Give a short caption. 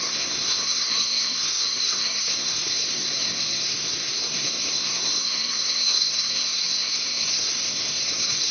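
Vertical band saw running, its blade cutting through a log: a steady high-pitched hiss.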